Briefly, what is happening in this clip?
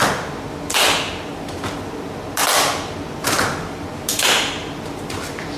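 A group of children and their teacher clapping hands in unison in a rhythmic body-percussion pattern.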